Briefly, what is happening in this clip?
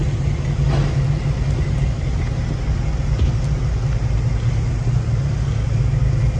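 Steady low engine rumble with a faint constant hum, as of a vehicle idling close by, with a few faint clicks.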